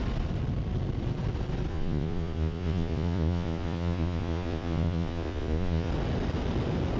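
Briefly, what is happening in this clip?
Kawasaki Ninja 1000 motorcycle running at highway cruising speed, its engine note a faint, slowly shifting pitch under a heavy, steady rush of wind over the helmet-mounted microphone.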